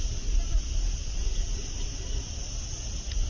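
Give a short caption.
Steady, high-pitched chorus of insects, a continuous shrill drone.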